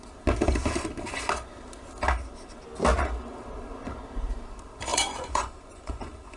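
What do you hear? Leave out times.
Scattered clicks, knocks and scrapes of a jar of dark violet paint being handled on a worktable: opened, paint taken out onto a palette, and set down, with quiet gaps between the knocks.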